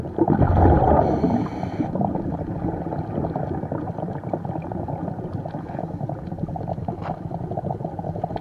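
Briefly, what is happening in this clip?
Scuba diver breathing through a regulator underwater.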